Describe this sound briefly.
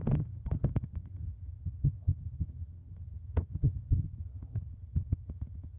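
Handling noise: irregular knocks and clicks over a low rumble.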